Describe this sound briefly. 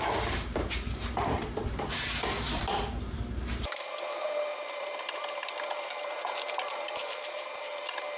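Wet microfiber cloth squishing and water splashing as it is dipped and wrung in a bucket of hot soapy water, in several short bursts.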